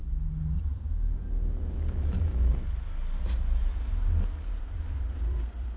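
Low, steady rumble of a car engine as the car rolls slowly, with a few faint clicks scattered through.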